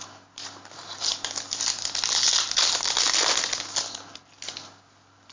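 Shiny plastic trading-card pack wrapper crinkling as it is torn open and the cards are pulled out, loudest in the middle, followed by a few faint clicks of cards being handled.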